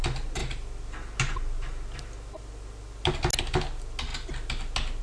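Typing on a computer keyboard: short runs of keystrokes with pauses between, over a low steady hum.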